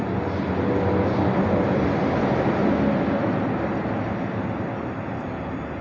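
Steady hum and rushing noise of running machinery, swelling slightly about half a second in, then easing off.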